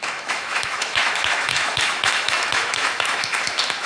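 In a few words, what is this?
applause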